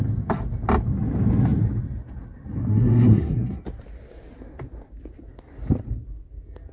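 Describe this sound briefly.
Handling noise inside a van: low rumbling from a hand-held phone being moved, with a scattering of sharp clicks and knocks.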